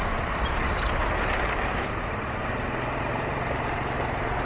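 Steady low engine rumble and road noise of a vehicle driving along a street, with a steadier low hum settling in about halfway through.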